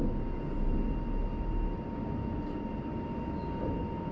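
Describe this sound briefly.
Electric commuter train running, with a steady low rumble.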